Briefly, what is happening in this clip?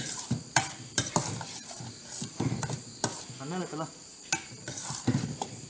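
A metal spoon stirs and scrapes food in a steel pan on a gas stove, with irregular clinks and knocks of metal on metal. A steady high tone runs underneath.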